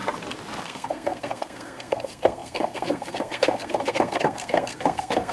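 Handling noise: quick, irregular light clicks and rustles, several a second, as a gloved hand fumbles among engine parts, starting bolts by hand into the new oil filter housing.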